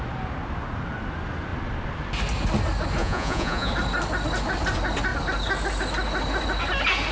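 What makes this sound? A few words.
shopping cart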